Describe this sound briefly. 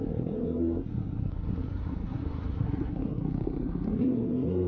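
Yamaha YZ250F four-stroke single-cylinder motocross bike being ridden hard, the engine revving up and dropping back again and again as the throttle opens and closes and the gears change.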